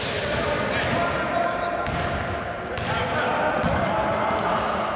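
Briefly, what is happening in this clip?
Basketball game in a large gym: a ball bouncing on the hardwood court among players' voices calling out, all echoing through the hall.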